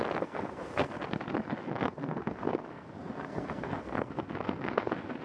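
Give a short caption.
ATV being ridden over a rough grassy track: wind buffeting the helmet-mounted microphone over the running machine, with frequent small knocks and rattles from the bumps.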